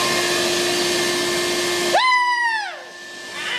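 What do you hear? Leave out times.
Vacuum cleaner running steadily inside a car.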